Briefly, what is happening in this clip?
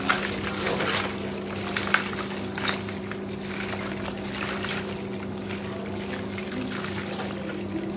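Wet, gritty white cement crumbling in a basin of water as gloved hands squeeze and drop handfuls: splashing and trickling with many short, sharp crunches and splashes. A steady low hum runs underneath.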